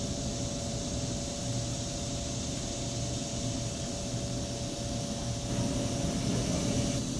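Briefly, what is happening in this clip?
A steady low rumble with a constant mechanical hum, like distant machinery or traffic.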